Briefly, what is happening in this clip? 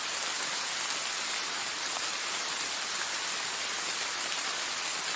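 Steady rain falling, an even hiss with a fine patter of individual drops.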